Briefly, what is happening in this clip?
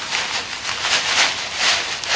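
Gravel poured out of a bag onto the ground.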